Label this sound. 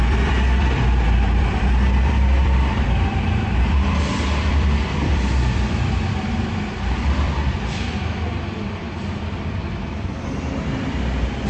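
bus engine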